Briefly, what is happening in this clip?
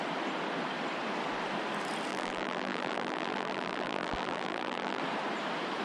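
Small creek running over shallow rocks: a steady, even rush of water.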